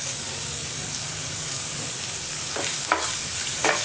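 Chopped onion, green chillies and ginger-garlic sizzling steadily in hot oil in a nonstick frying pan. From about three seconds in, a wooden spatula stirs them, scraping across the pan a few times.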